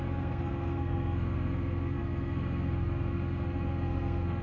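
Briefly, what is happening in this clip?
Motor vehicle engine running steadily, a continuous low hum.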